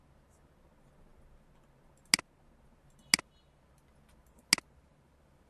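Computer mouse button clicks: one sharp click at the very start, then three more about a second or so apart, over faint background hiss.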